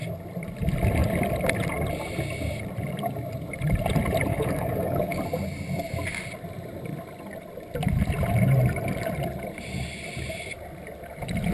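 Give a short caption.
Scuba regulator breathing underwater.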